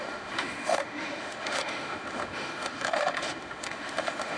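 Clear plastic packaging tray and cardboard box being handled while unboxing: scattered crinkles and clicks, the sharpest about a second in and just after three seconds in.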